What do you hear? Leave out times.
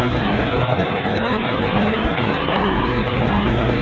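Steady static hiss with a low, unchanging electrical buzz: the empty audio channel of an analog FPV video link, recorded by the goggles' DVR, rather than any motor sound.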